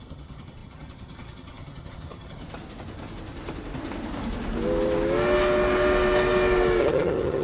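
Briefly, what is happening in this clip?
A train approaching and growing steadily louder with a low rumble.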